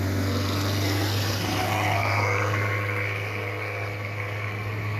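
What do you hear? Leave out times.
Minivan engine labouring up a snowy road, its note rising as it approaches.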